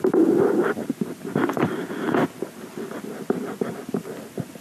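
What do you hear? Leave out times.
Close handling noise as a small die-cast Matchbox toy car is turned over in the fingers: scattered light clicks and soft rustling.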